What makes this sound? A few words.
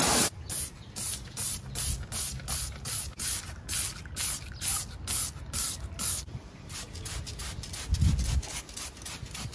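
scrub brush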